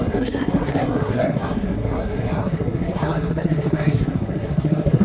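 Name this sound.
vehicle engine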